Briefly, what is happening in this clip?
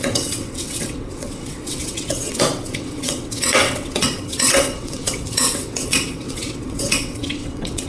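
Metal spoon briskly stirring and tossing bhel puri in a stainless-steel bowl: irregular clinks and scrapes of spoon against steel over the rustle of puffed rice, sev and farsan being turned in chutney.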